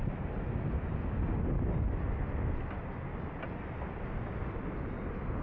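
Wind buffeting the microphone in a steady, gusty rumble, with surf noise behind it.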